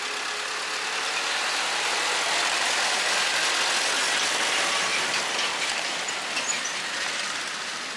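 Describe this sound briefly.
Diesel tractor towing a loaded trailer down a steep hairpin.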